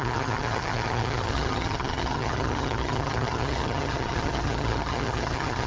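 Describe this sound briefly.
A vehicle engine running steadily with a deep, even hum and constant noise over it.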